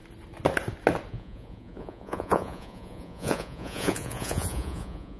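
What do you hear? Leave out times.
Cardboard packaging being handled: several sharp taps and rustles as the inner cardboard flaps of a retail box are opened.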